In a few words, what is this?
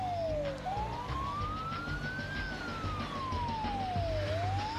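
siren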